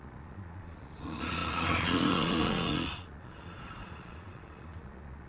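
A sleeping man snoring: one loud snore about two seconds long, starting about a second in, over a steady low hum.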